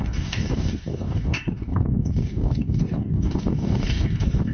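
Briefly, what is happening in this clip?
Manual chain hoist being worked by hand: the steel chain clinks and the mechanism clicks irregularly, over a loud steady low rumble.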